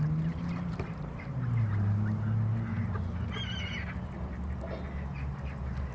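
Waterfowl calling over a steady low hum, with a short wavering high call about three and a half seconds in.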